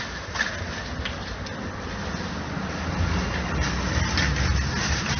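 A vehicle underway heard from aboard: a steady low rumble with a hiss over it, growing louder about three seconds in.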